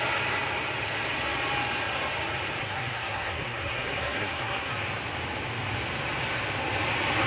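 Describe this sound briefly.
Jet engine noise from a Boeing 737-900ER's CFM56-7B turbofans as the airliner moves along the runway.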